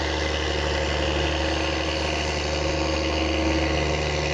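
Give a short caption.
Large farm tractor diesel engine running steadily while the tractor pushes chopped silage with a front blade.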